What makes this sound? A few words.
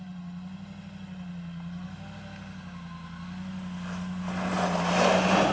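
SUV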